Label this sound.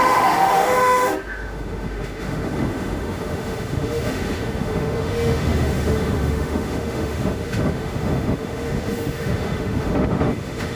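freight train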